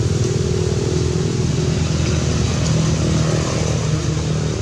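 An engine running steadily, a low even drone that swells slightly about three seconds in.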